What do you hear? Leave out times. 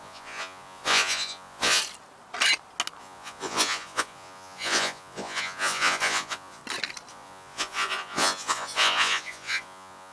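Boots stomping and grinding the broken plastic pieces of a model Ferrari toy car on asphalt: sharp cracks and snaps, with stretches of crunching and clinking shards, in irregular bursts with short pauses between.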